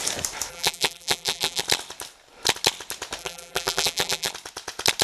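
Airsoft rifles firing in rapid full-auto bursts of sharp cracks, about eight shots a second, several bursts with short pauses between them.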